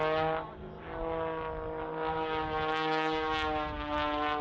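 Zivko Edge 540 aerobatic plane's engine and propeller running at high power overhead, a steady drone with many overtones whose pitch slides slowly down.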